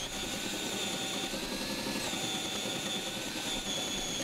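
Handheld drill boring a Forstner bit into a wooden board: a faint, steady motor whine that steps up slightly in pitch about halfway through.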